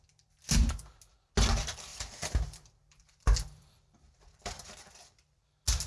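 Foil Magic: The Gathering booster packs being handled and set down in stacks on a table: about five separate soft thumps, each with a short rustle of the wrappers.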